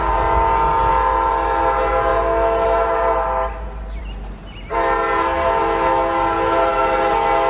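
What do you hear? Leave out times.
Multi-chime air horn of a CSX track geometry train's locomotive sounding a series of long and short blasts as the train approaches. The blasts grow louder, and the chord slides down in pitch during the last, loudest blast as the train passes.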